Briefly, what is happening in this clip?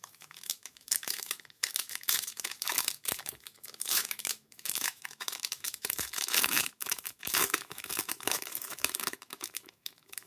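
Foil wrapper of a 2013 Topps Mini baseball card pack being torn open and crinkled by hand.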